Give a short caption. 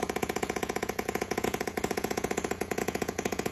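Small single-cylinder model internal combustion engine running steadily, with a rapid, even firing beat.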